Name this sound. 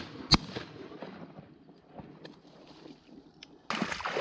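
shotgun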